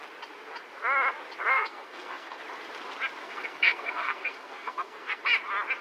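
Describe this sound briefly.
Pygmy cormorants calling: a dense run of short, overlapping calls.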